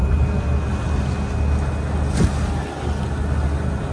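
Passenger ferry running underway: a steady low engine drone with the rush of water and wind over it, and one short knock just under two and a half seconds in.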